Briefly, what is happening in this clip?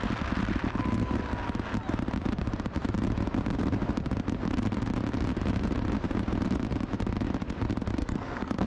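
Kerala vedikkettu fireworks: a dense, unbroken barrage of rapid bangs and crackling.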